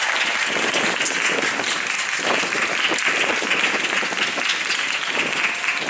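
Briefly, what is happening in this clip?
Spectators clapping and cheering for runners in a 400 m race, starting suddenly as the race gets under way and going on at a steady level.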